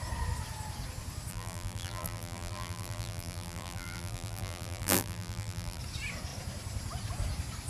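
Outdoor ambience: a low, fluctuating rumble like wind on the microphone, a few faint bird chirps, and one sharp click about five seconds in.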